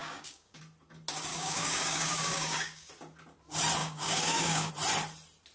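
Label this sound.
electric drill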